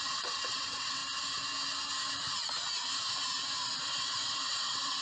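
Steady whirring of a small electric gear motor, with a couple of faint clicks.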